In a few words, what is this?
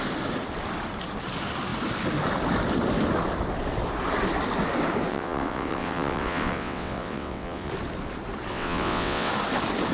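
sea waves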